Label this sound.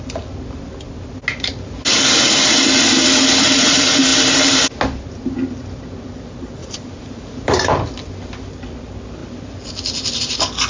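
toothbrush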